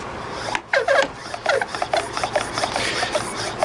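Hard plastic rubbing and clicking as the pump assembly of a plastic garden pump sprayer is worked onto its tank by the handle. There is a sharp click about three-quarters of a second in, then a run of short, irregular rasping clicks.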